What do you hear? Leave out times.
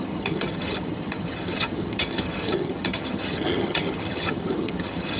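Knife-type hand scraper taking light strokes across a white-metal (Babbitt) lathe bearing shell, scraping down its bottom for better contact. The short, faint scratches come at irregular intervals.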